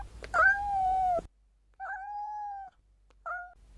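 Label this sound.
cat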